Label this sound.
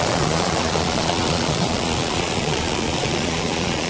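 spring water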